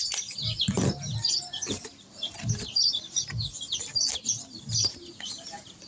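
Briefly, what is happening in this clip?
Many small birds chirping continuously in a busy chatter, over close crinkling and rustling of banana leaf and plastic ribbon being folded by hand.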